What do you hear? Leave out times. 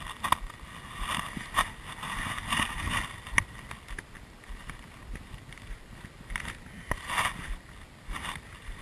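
Wind rumbling on a body-worn camera's microphone.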